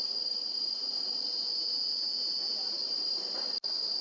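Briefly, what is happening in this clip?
Steady, high-pitched drone of insects calling in the woodland, unbroken and level throughout.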